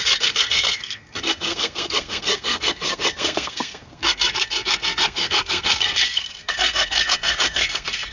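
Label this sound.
saw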